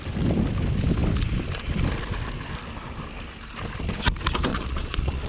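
Mondraker Level R electric mountain bike riding down a dirt trail: tyres rumbling over the ground and wind buffeting the microphone, with a single sharp clack about four seconds in.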